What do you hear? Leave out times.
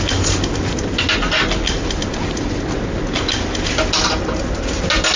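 Glassware being set down on a table: wine glasses and tumblers clinking and knocking against the tabletop and each other in irregular taps, some in quick clusters.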